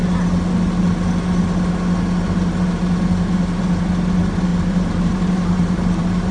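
Garbage truck engine idling steadily, a constant low hum.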